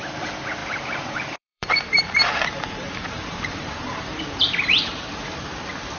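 Birds calling outdoors: a quick run of three short chirps about two seconds in, then a brief sweeping call around five seconds in, over a faint steady background.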